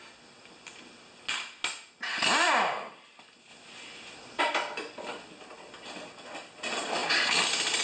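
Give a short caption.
Pneumatic impact wrench run in several short bursts to tighten a lawn mower's blade bolt.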